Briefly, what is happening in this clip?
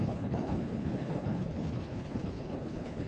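Wind buffeting the microphone: a steady low rumble that rises and falls in gusts.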